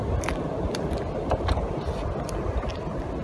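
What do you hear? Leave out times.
Wind buffeting the microphone with a steady low rumble, broken by a handful of light clicks and knocks.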